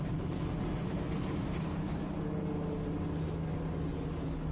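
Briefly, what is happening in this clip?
Scania N230UD double-decker bus under way, heard from the upper deck: the steady drone of its five-cylinder diesel engine and drivetrain over road noise, with small rattles from the body.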